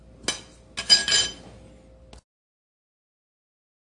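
A few sharp clinks, the last ringing briefly like struck metal, about a second in. The sound then cuts off abruptly to dead silence a little over halfway through.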